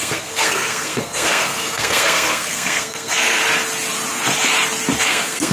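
Numatic Henry vacuum cleaner running, its rushing suction noise swelling and dropping irregularly as the hose and nozzle are moved about, with a few knocks.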